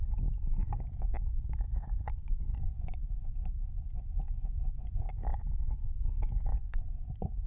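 Ear-licking ASMR into a binaural microphone: wet licking, lip smacks and tongue clicks close against the ear, coming irregularly several times a second over a steady low rumble.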